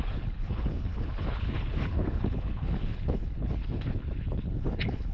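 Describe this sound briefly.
Steady wind rumbling on the microphone, with sea water lapping against the hull of a small wooden boat.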